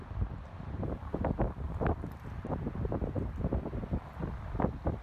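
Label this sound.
wind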